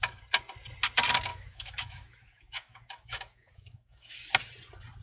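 Light, irregular clicks and taps as a laptop LCD panel is lowered and settled into the display lid, with a brief rustle near the end.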